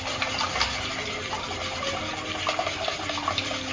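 Hand wire whisk beating eggs in a stainless steel mixing bowl: a fast, continuous run of scraping and clicking strokes against the metal.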